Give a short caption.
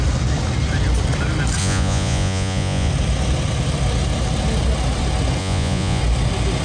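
Outdoor town street ambience: a steady low rumble with a faint background haze and a few small clicks.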